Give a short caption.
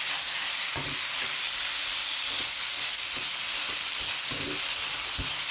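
Dumplings sizzling in oil and a bubbling ketchup-and-gochujang sauce in a frying pan as the sauce reduces into a glaze. A spatula stirs them.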